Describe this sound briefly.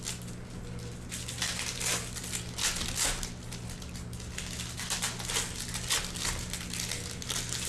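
Foil hockey card packs being torn open and crinkled by hand, a run of irregular sharp crackles and rustles. A steady low hum runs underneath.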